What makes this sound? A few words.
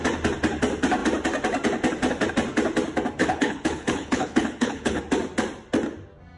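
pen tapping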